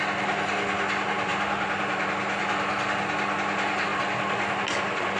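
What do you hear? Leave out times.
Masala sauce and water boiling in a wok, a steady bubbling hiss over a faint hum, with scattered sharp clicks and taps.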